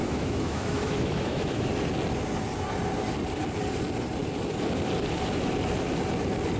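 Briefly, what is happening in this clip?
Steady rumble of a boat under way: its engine running, with wind and rushing water noise and a faint steady hum.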